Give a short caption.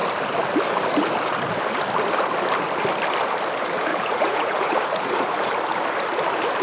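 Steady rush of a shallow spring creek's water flowing past the bank.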